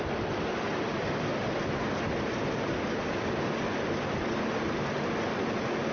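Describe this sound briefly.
Three-phase Maneurop refrigeration compressor running steadily and loudly with two phases swapped to turn it backwards, an attempt to free a compressor that had seized from low oil after a refrigerant leak.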